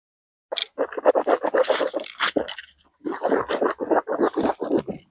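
Close handling noise: rapid rustling and scraping in two runs of about two seconds each, with a short break near the middle.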